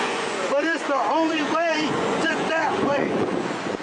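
People's voices, not clearly worded, over the steady noise of road traffic passing close by.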